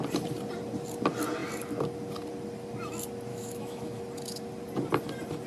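Kitchen knife cutting through raw peeled potato held in the hand, a few irregular crisp cuts and clicks, with a faint steady hum underneath.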